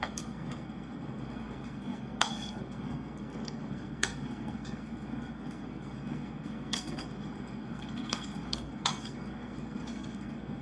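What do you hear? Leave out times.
Eating utensils clinking against a plate in short, sharp, irregular clicks, about nine in all, over a steady low hum.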